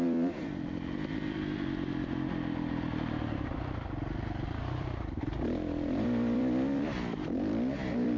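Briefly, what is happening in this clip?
Dirt bike engine heard up close from on board, revving up and dropping off again and again as the rider accelerates, shifts and rolls off around a motocross track.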